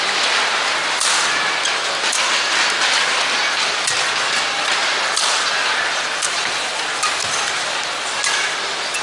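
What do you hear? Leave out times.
Badminton rally.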